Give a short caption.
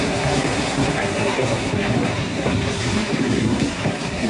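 Loaded freight wagons of a goods train rolling slowly past. Steel wheels rumble continuously and clack irregularly over rail joints.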